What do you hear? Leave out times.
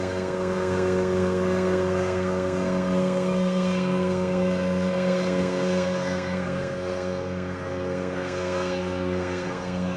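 Speedboat's outboard motor running steadily at speed, a continuous engine drone.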